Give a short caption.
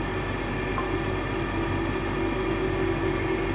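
Steady machine hum in the room: a constant low drone with a few held tones above it, unchanging throughout.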